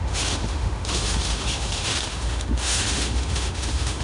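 Strawberry leaves and stems rustling and crackling as a hand rummages through the plants, in irregular short scrapes.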